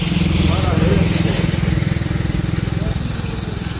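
An engine idling steadily close by, with a faint voice over it.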